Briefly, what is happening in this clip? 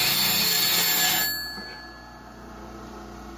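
Steel bowl gouge being ground on a spinning 180-grit diamond wheel on a bench grinder: a loud, even grinding hiss as the primary bevel is re-ground.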